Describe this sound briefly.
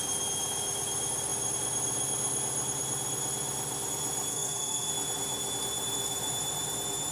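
Candy front-loading washing machine in its spin, the motor giving a steady high whine that climbs slowly in pitch as the drum speeds up, over a low running hum.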